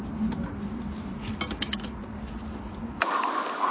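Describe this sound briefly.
Light metallic clicking and ticking of a spanner working the brake line nuts on an ABS hydraulic unit.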